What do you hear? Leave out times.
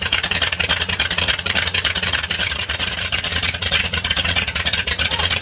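Hot rod's carburetted engine idling steadily.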